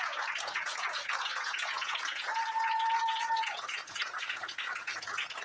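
Audience applauding steadily with many hands clapping. A single held high tone rises above the clapping about two and a half seconds in and lasts about a second.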